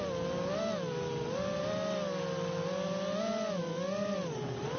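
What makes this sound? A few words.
drone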